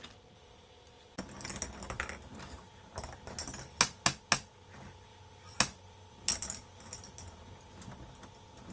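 K'nex ball machine at work: plastic balls and parts clicking and clattering irregularly, with three sharp clicks in quick succession about halfway through and a few more after. The sound cuts off suddenly just before the end.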